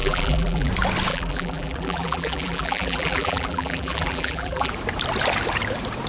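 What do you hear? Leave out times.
River water lapping and splashing at the bank, with scattered irregular small splashes and clicks.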